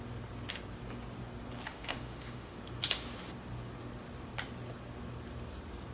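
Cooked crab leg shell being broken apart by hand: a few light clicks of shell, then one sharp, loud crack about two and a half seconds in as the leg snaps.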